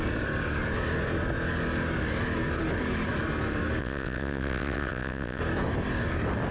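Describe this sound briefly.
Can-Am Renegade ATV engine running steadily while the quad rides along a sandy trail.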